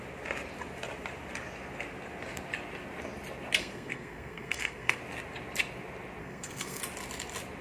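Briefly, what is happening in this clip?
Close chewing of crunchy food, squid skin and raw vegetables, heard as irregular crunches. Cutlery clicks on the plate now and then, over a steady background hiss.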